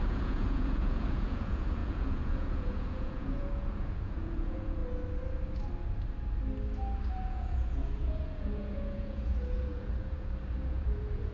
amsterdam, hartenstraat, piano play
listening to piano play that comes out of an open window of a nearby house
international city scapes - social ambiences and topographic field recordings
6 July 2010, 17:02